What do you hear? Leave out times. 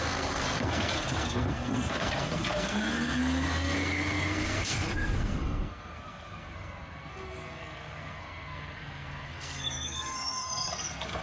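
Peterbilt 320 side-loader garbage truck, running on compressed natural gas, working its automated arm: the engine speeds up and slows as the arm lifts a recycling cart and tips it into the hopper. Several loud knocks come as the cart bangs against the truck, and the engine pitch sweeps upward shortly before the sound drops to a quieter steady idle.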